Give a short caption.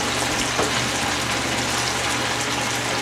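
Green vegetable strips and onion frying in a cast iron skillet: a steady sizzle with a few faint crackles.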